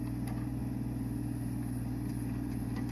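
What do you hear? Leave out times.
Hitachi ZX16 mini excavator's small diesel engine running steadily while the boom, arm and bucket are worked.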